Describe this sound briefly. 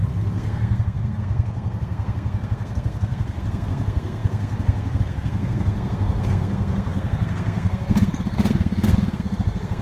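A 2016 Honda Rancher 420 ATV's single-cylinder four-stroke engine idling steadily, with fast, even firing pulses.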